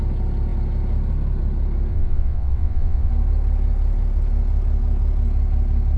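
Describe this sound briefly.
Case International 1056XL tractor's diesel engine idling steadily, with a high thin whistle over it in the first part.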